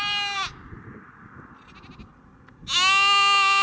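Lamb bleating twice, two high, steady calls about three seconds apart, the second a little louder.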